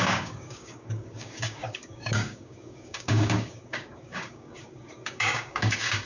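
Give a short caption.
Irregular knocks and clatter of kitchen handling: a whole fish being moved about on a plastic cutting board and set into a metal baking pan.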